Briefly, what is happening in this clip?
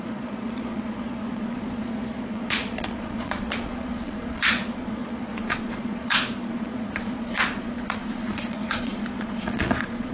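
Irregular small clicks and light scrapes as a thin plastic pry card is worked along the seam of a smartphone's back cover, popping it off its clips, with a few quick clusters of clicks; a faint steady hum runs underneath.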